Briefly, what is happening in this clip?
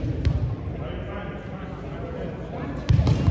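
Gymnasium sounds between volleyball rallies.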